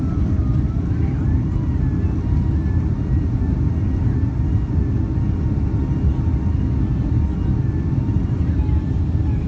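Boeing 767-300 heard from inside the cabin while climbing out just after takeoff: a steady, loud low rumble from the engines and airflow, with a faint wavering engine whine above it.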